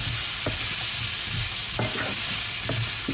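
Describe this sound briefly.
Food frying in a pan with a steady sizzling hiss.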